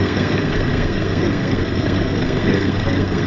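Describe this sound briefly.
Kubota DC-70Plus rice combine harvester's diesel engine running steadily under load as the machine cuts and threshes rice, a continuous low drone with no break.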